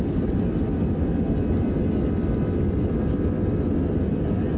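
Airbus A320 jet engines and airframe heard from inside the passenger cabin as the airliner moves along the ground: a loud, steady rumble with a faint whine above it.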